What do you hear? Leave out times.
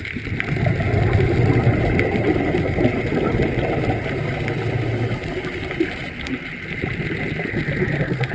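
A scuba diver breathing underwater through a regulator.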